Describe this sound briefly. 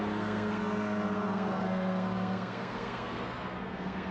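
Several cars driving past on a race track one after another. Their engines rev and shift, rising and falling in pitch as they come by.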